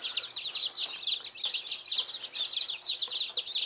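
A brooder full of about 80 two-day-old chicks peeping together: many high, short peeps overlapping without a break.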